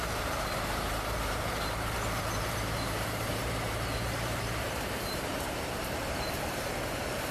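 Traffic on a snow-covered, slushy road: a truck's engine hum that fades about five seconds in, over steady road noise.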